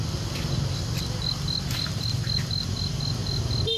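An insect chirping in a steady high-pitched pulse, about five chirps a second, starting about a second in, over a low steady rumble of background noise. A short pitched sound comes right at the end.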